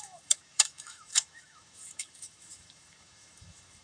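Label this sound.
clicks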